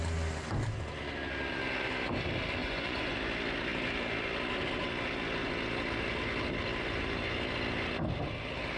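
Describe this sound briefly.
Two-stroke petrol cut-off saw cutting masonry.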